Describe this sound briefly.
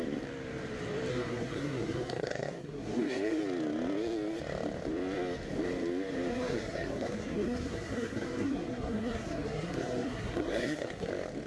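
Dirt bike engine heard from the rider's own bike, revving up and down over and over as it accelerates, shifts and backs off around the track, with occasional knocks from the ride.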